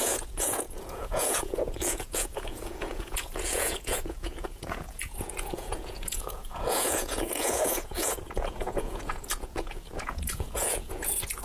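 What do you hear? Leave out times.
Close-miked eating of spicy rice noodles in broth: wet slurping of noodle strands and chewing.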